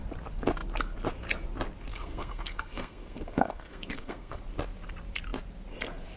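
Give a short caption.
Close-up crunching and chewing.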